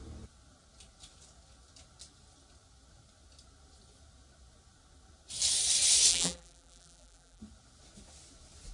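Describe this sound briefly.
A wind-up mini car and a battery-and-magnet electromagnetic train racing along their tracks, the car in a plastic channel and the train through a bare copper coil.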